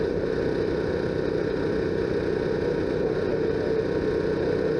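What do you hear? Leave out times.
A steady mechanical hum with several constant tones, running unchanged at an even level.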